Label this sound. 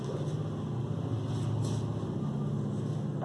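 motor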